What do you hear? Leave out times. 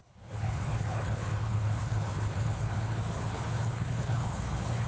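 A Holden Commodore's engine revving up as the car pulls away.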